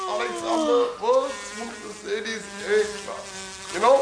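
A long yawn falling in pitch, then a voice droning and mumbling without clear words, over a steady fly-like buzz.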